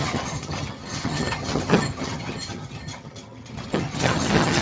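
Furniture and household objects rattling and knocking as the room shakes in an earthquake, with a sharp knock about two seconds in and louder clattering near the end.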